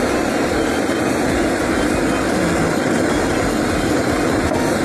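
Handheld butane flame-gun torch on a cassette gas canister burning with a steady, even hiss. One sharp click near the end.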